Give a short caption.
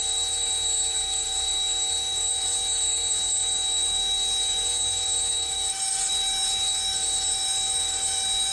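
LEDF68-1A35 68 mm electric ducted fan running at a steady high speed on a 14.8 V 4S battery, a loud even high-pitched whine.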